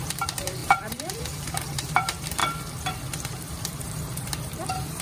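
A wooden spatula scrapes chopped onion off a ceramic plate into a wok, the pieces dropping onto the spices, with many small sharp clicks and crackles and a few short squeaky scrapes.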